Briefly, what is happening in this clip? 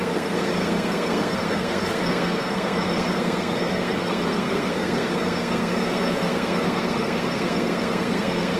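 Amtrak F59PHI diesel locomotive's 12-cylinder EMD 710 engine running steadily at a standstill, a loud even drone with a thin high whine over it.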